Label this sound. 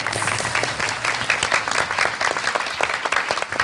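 applause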